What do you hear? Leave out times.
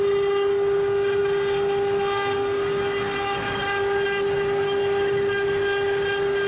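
Spindles of a multi-head CNC router running at speed while their engraving bits carve into MDF board: a steady, unbroken whine.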